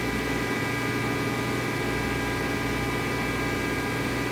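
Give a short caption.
Omax abrasive waterjet cutter running: its high-pressure pump drones steadily with several steady tones under the hiss of the jet cutting at the nozzle.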